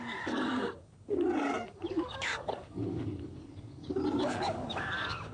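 A series of zoo animal and bird calls, several short cries one after another with bending pitch.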